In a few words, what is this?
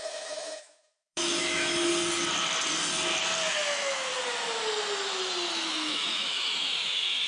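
plasma cutter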